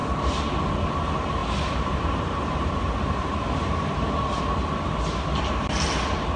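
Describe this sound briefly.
Steady roar of a glassblower's reheating furnace (glory hole) running, with a faint steady whine over a low rumble.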